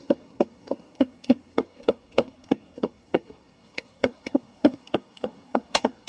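A utensil striking in a steady rhythm, about three knocks a second, as roasted tomato is worked into the aubergine-and-potato chokha. The strikes grow louder near the end.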